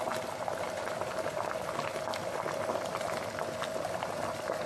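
Water at a full boil in a small electric pot, bubbling steadily with many small irregular ticks and pops. The pot is serving as a makeshift double boiler, with a cut-open aluminium can of chopped chocolate set in the water to melt.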